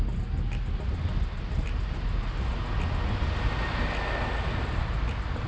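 Wind noise on the microphone of a moving bicycle, with the sound of a passing engine swelling and fading about three and a half seconds in.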